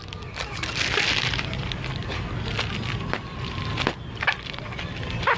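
Thin plastic bag crinkling and crackling in the hands as a tied fish bag is slipped into a second bag, with several sharp crackles along the way.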